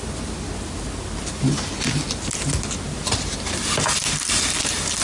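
Small, sharp plastic clicks and taps of hard card holders being handled: a few scattered clicks from about a second in, then a quicker cluster of them about three and a half seconds in.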